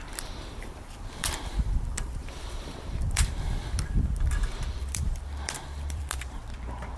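Dry twigs snapping by hand as kindling is fed into a small steel folding firebox stove: about six sharp cracks at uneven intervals, the loudest about three seconds in, over a faint low rumble.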